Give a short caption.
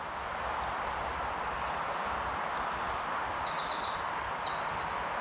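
Steady rushing noise of flowing river water.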